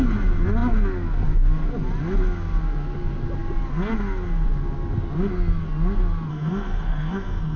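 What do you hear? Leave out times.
Snowmobile engine revving up and down again and again under throttle.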